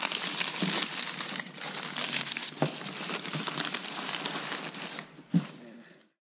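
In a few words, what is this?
packing paper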